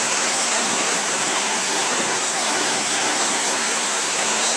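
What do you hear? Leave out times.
River water rushing through rocky rapids and white water: a steady, even rush.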